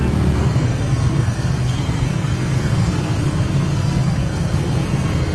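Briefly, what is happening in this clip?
Loud, steady low mechanical drone with street noise, like running engines or machinery.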